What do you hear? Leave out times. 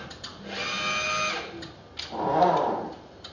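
Electric drive of a Carolift 6900 wheelchair loading crane running in separate stretches.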